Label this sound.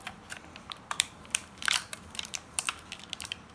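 plastic packaging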